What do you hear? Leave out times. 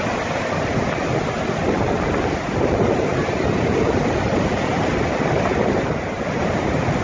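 Ocean surf breaking and washing ashore in a steady, continuous rush, with wind buffeting the microphone.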